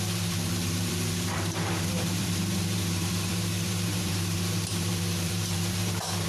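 A steady, loud, low machine hum from a running motor, unchanged throughout, with a couple of faint knocks about one and a half seconds in and near the end.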